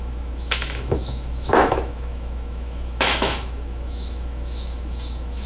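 Metal tools or cabinet hardware being handled, clinking and knocking: two light knocks about half a second in, a louder knock about one and a half seconds in, and a short cluster of ringing clinks a little later.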